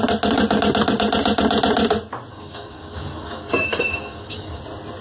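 A hard plastic tub rattles fast against the rim of a plastic mixer bowl as flour is shaken out of it, about ten hollow knocks a second for two seconds. A few lighter clicks and taps follow.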